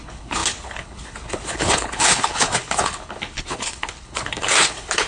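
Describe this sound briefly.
Paper mailer envelope and plastic packaging crinkling and rustling as a package is handled and opened.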